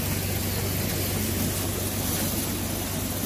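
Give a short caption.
Antique corn sheller running steadily as ear corn is fed into its chain elevator: a loud, constant machine din with a steady low hum underneath.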